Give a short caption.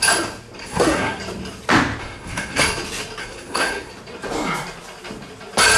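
Gym sounds: iron weight plates clanking and barbells knocking as bars are loaded and handled, with several heavier thuds of a loaded bar. Voices talk indistinctly in the background.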